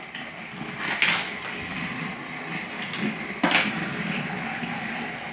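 Battery-powered Thomas TrackMaster toy engine running along plastic track, a steady whirring rattle, with two sharper clacks at about one second and about three and a half seconds in.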